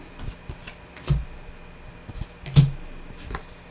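Tarot cards being dealt and laid down one by one on a wooden table: a handful of short taps and slaps as each card lands, the loudest near three seconds in.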